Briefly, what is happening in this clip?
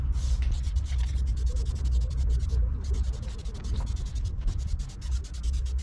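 Aerosol can of Plasti Dip being shaken hard, its mixing ball rattling rapidly in runs with short pauses.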